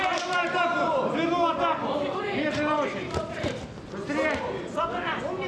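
Men's voices shouting in a large hall over crowd noise during a boxing bout, calls rising and falling in short bursts.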